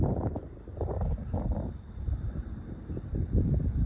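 Wind buffeting the microphone: an uneven low rumble that swells and drops in gusts.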